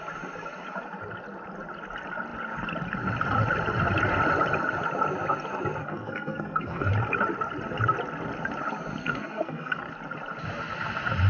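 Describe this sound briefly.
Underwater sound of scuba breathing through a regulator.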